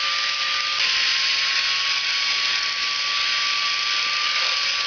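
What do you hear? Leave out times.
Dremel rotary tool with a diamond bit running at speed, a steady high whine; the owner calls the Dremel noisy and in need of service.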